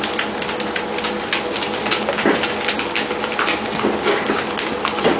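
Shih Tzu puppy playing with a plush toy on a blanket: quick, irregular small clicks and rustles of chewing, pawing and fabric moving, over a faint steady hum.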